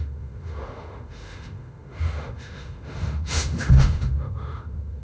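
Metal pipe swung in kendo-style practice swings: a string of short, breathy rushes of air, then a sharp knock about four seconds in, the loudest sound.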